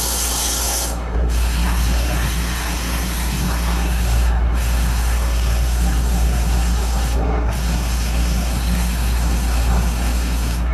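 Electric tattoo machine buzzing steadily as the needle works into the skin.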